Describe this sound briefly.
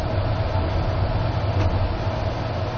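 Passenger train carriage heard from inside as it rolls into a station: a steady low rumble of wheels on track with a faint steady hum.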